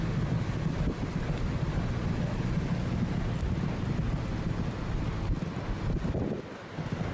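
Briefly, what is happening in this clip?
Car driving at a steady pace, its engine hum and wind and road noise heard from inside the cabin.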